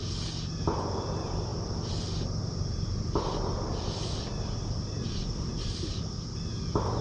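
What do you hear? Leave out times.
Steady chorus of crickets and other insects in a high, even band.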